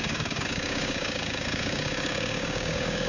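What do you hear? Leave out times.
Motor vehicle engine running steadily and loudly.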